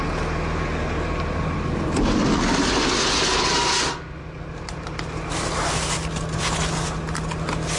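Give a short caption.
Steady mechanical hum with several steady low tones.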